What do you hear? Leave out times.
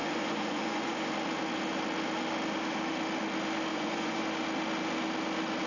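Generator set's engine running at a constant speed, a steady hum with one strong unchanging tone over mechanical hiss. The generator is putting out about 230 V.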